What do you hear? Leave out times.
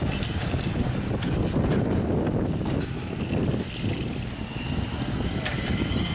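Electric RC touring cars racing on asphalt, their motors whining up and down in pitch over and over as they accelerate and brake through the corners, with tyre noise on the asphalt. A steady low hum runs underneath.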